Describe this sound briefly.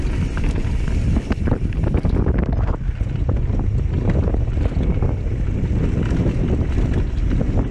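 Wind rushing over the camera microphone as a mountain bike rolls fast down a dirt trail, with tyre noise and occasional knocks and rattles from the bike over bumps.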